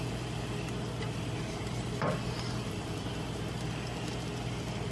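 A steady low hum with one sharp knock about two seconds in: the wooden spoon resting in a stainless steel skillet shifts against the pan while shredded cheese is sprinkled in by hand.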